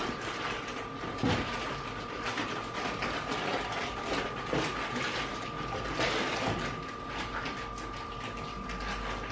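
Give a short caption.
Tensile testing machine running with a steady whine as it pulls a crimped cable held in TH83 pneumatic grips.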